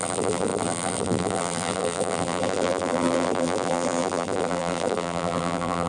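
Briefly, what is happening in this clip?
JR East E231-series electric multiple unit passing close by, its wheels running over the rails with a steady whine in the noise.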